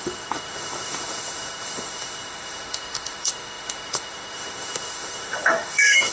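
Light scattered clicks and taps of handling while an iPod Touch is plugged into a laptop, then near the end a short beeping that signals the device has just been connected.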